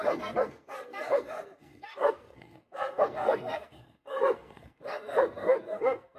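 Dogs barking in quick runs of several barks, with brief pauses between the runs.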